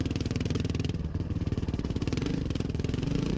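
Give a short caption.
2005 Suzuki RM-Z 450's single-cylinder four-stroke engine running under way.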